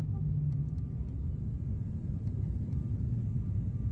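Steady low drone of a high-wing propeller airliner's engines and slipstream, heard inside the passenger cabin on final approach to landing.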